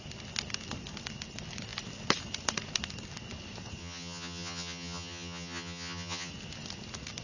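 Wood campfire burning: irregular crackles and sharp pops from the logs over the steady low rush of the flames, with the loudest pops near the middle.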